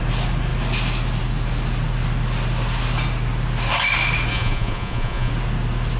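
A large foam block is laid onto a stack of sandwich-panel layers and slid into place, giving one short scraping squeak of foam on foam a little after three and a half seconds in, over a steady low machinery hum.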